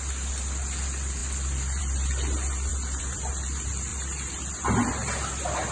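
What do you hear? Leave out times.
Steady rush of water in a fish-fry tank.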